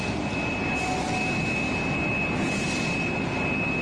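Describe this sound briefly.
Bottling-plant machinery running: a steady mechanical din with a thin, constant high whine, broken by several short bursts of hissing.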